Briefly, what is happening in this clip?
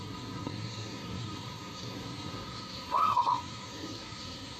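Zebra dove cooing.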